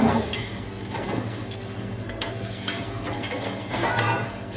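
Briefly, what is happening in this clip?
A ladle stirring and scraping around the inside of a stainless steel pot on a gas burner, with irregular clinks against the metal, over a steady low hum.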